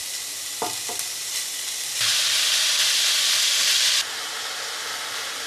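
Raw ground beef sizzling in a hot pan of oil and fried onions as it is stirred with a spatula. A couple of light taps come about a second in, then the sizzle swells for about two seconds in the middle before dropping back to a faint hiss.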